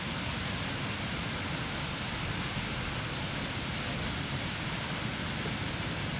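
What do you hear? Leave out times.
Strong wind rushing across the microphone.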